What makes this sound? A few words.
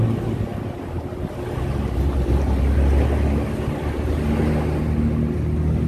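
ocean waves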